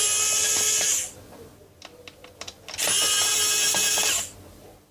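Small cordless electric screwdriver whining in two bursts of about a second and a half each as it backs out small screws, with a few faint clicks between the bursts.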